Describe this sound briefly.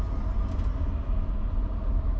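Mercedes-Benz Travego coach driving at cruising speed, heard from inside at the front of the cabin: a steady low engine and road rumble with a constant hum over it.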